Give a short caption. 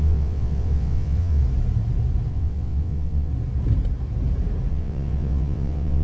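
Car driving on a rough mountain road, heard from inside the cabin.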